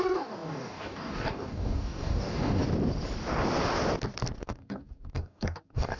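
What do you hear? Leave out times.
FPV racing quadcopter's small brushless motors whining.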